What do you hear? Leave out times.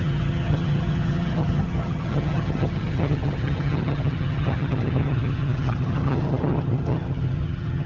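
MG Midget driving on the road, its engine running steadily at cruising speed under heavy wind and road noise.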